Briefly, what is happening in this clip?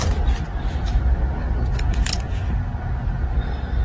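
Short plastic clicks and taps from a car's center-console storage tray and its lid being worked by hand, with a plastic card handled in between.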